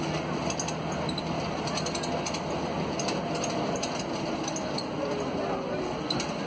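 Mercedes-Benz OM457LA diesel engine of an articulated city bus running steadily under way, heard from inside the passenger cabin, with continual light rattling and clinking from the bus's interior fittings.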